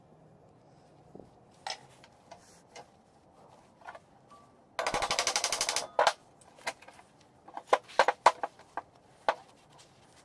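Metal clinks and taps of steel parts being handled at a bench vise. About four and a half seconds in, a rapid rattling run of strikes lasting about a second, from a hammer striking a thin steel strip clamped in the vise. This run is the loudest part, followed by a cluster of sharp metallic clicks.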